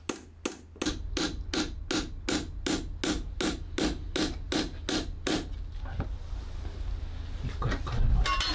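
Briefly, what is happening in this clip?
Hammer tapping a hand chisel into a copper grater plate, each blow raising one tooth of a handmade grater.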